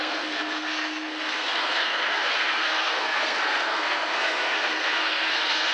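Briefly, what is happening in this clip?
Jet airliner engines running.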